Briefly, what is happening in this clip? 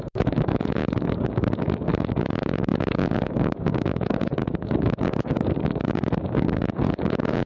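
Bicycle tyres rolling over a loose stony track, with wind buffeting the action-camera microphone and scattered small rattles and ticks from the bike.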